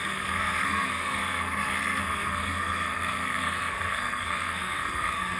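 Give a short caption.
Snowmobile engine running steadily as the sled travels a trail.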